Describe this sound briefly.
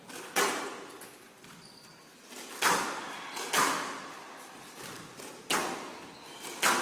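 A squash rally.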